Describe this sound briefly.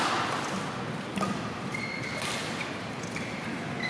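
Badminton rackets striking a shuttlecock in a rally.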